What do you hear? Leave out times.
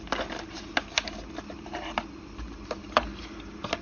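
Small plastic clicks, taps and rubbing from hands handling the shell and antenna bracket of a DJI Phantom 3 SE remote controller, irregular throughout.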